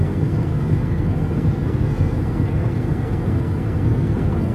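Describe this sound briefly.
Motorboat engine running steadily, with a low rumble and water and wind noise.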